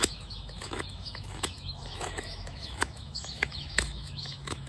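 A blade cutting into a birch spoon blank in short, separate strokes, each a sharp little click or scrape, roughly one every two-thirds of a second, while the spoon is roughed out by hand.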